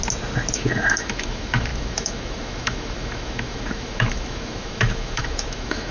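Computer keyboard keys and buttons clicking, a dozen or so irregular taps over a steady low hum.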